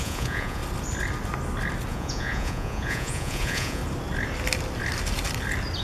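Nine-banded armadillo rooting through dry leaf litter, the leaves rustling now and then, over a steady low rumble. An unseen animal gives a short chirp about one and a half times a second throughout.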